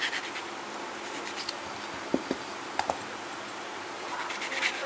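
Kitchen knife cutting through a hand-held snake gourd ring: faint scraping and quick ticks, with a few sharp light knocks a little past two and three seconds in.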